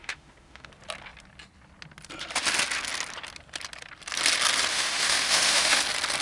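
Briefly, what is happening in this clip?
Plastic window-tint film and its liner crinkling and rustling as the film is unrolled and handled against a wet windshield.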